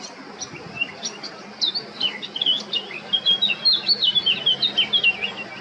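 Male Eurasian blackcap singing: a few soft, scattered notes that build in the second half into a loud, rapid warbling run, which ends shortly before the close.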